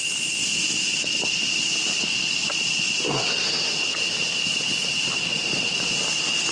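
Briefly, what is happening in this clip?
Steady, high-pitched chorus of insects: one unbroken drone with a hiss above it. A few faint footsteps and scuffs come through.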